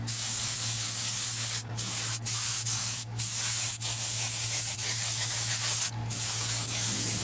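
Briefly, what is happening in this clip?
Air-fed touch-up spray gun hissing as it sprays leather dye at about 2 bar, in long bursts broken by brief pauses as the trigger is released between passes.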